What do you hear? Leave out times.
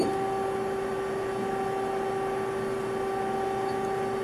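Mazak Multiplex 4200 CNC lathe running a machining cycle: a steady machine hum and whine with a higher whine that switches on and off in long stretches.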